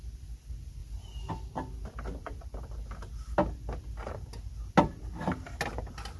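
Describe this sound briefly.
Irregular clicks and knocks of parts being handled during radiator removal on a pickup truck, a dozen or so sharp strokes at uneven spacing over a low steady hum.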